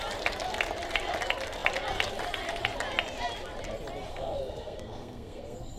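Audience clapping dying away, the scattered claps thinning out about halfway through, over a steady murmur of crowd chatter.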